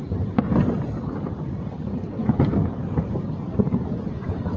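Fireworks show exploding: several sharp bangs, spaced unevenly, over a steady low rumble of booms.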